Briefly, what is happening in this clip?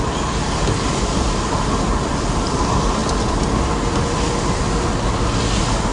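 Steady road and engine noise inside a car driving on a rain-wet road.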